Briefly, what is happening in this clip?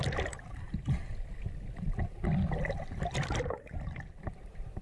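River water splashing at the surface.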